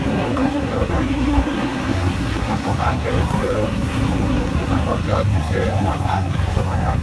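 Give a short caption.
Several motorcycle engines running steadily as a group rides along, with people's voices talking and calling over the engine noise.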